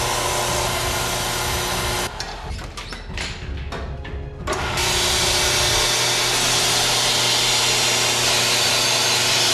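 Belt grinder running with a steel knife blade held against the abrasive belt, a steady grinding hiss. It drops away for about two and a half seconds, leaving a few light clicks and knocks, then resumes and cuts off just before the end.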